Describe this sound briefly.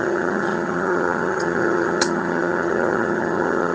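Shortwave band noise from a 1936 RCA Victor 5T5 five-tube radio: a steady, hypnotic drone of many held tones with hiss. It is broken by a few sharp clicks.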